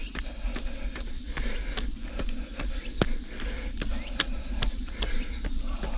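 A runner's footsteps on a trail, short sharp steps about three a second, over a steady low rumble.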